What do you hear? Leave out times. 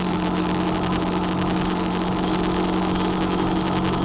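Motorcycle engine running at a steady cruise under loud wind rush.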